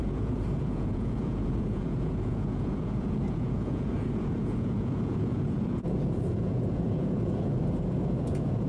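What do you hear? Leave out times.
Steady, even roar of cabin noise inside a jet airliner in flight, the engines and rushing air blended into one deep hum.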